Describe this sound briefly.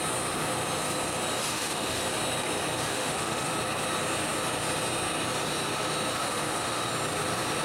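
Black & Decker heat gun running on its low setting, a steady blowing-air and fan noise with a thin steady whine, as hot air is played over a circuit board to melt the solder.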